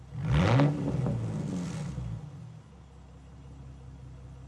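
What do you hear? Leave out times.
2010 Ford Mustang's 4.0 L V6 running through a muffler-delete exhaust with added straight pipes.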